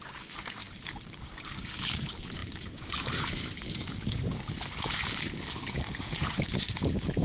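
Low churning and sloshing of mud and water around a two-wheel hand tractor bogged in a flooded paddy, with heavier surges near the end.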